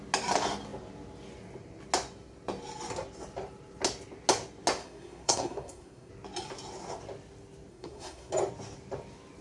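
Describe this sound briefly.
A perforated metal slotted spoon scraping and knocking against a metal kadhai while stirring thick suji and banana halwa. The sound is a run of irregular clinks and scrapes over a faint steady hum.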